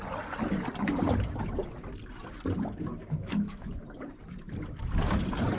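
Sea water lapping and slapping against the hull of a drifting fishing boat, with a low wind rumble and scattered small knocks.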